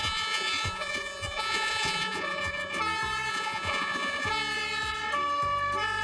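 Fire engine siren sounding, a pitched tone stepping back and forth between notes every half second or so.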